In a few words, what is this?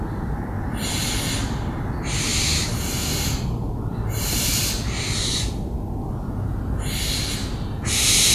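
owl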